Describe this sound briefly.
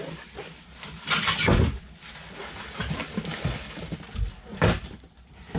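Cardboard box and packing pieces rustling and scraping as a boxed portable propane torpedo heater is pulled out.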